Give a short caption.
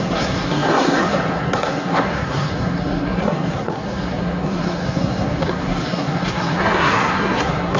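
Figure skate blades gliding and scraping on the ice.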